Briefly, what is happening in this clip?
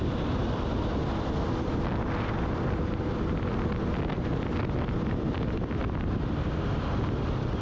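Heavy wind noise buffeting the microphone while riding, over the Yamaha Raptor quad's 1000 cc Yamaha R1 inline-four engine running steadily underneath.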